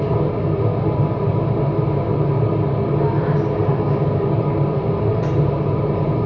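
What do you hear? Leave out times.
Steady machine hum with several held tones, as from a running motor or fan, with a few faint clicks and taps over it.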